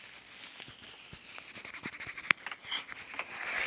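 Handling noise on the camera's own microphone: rustling with scattered sharp clicks and taps, as the camera is rubbed and handled.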